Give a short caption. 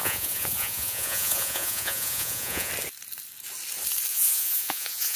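Raw chicken pieces sizzling as they are laid one by one into a hot cast-iron grill pan with chopped garlic and ginger.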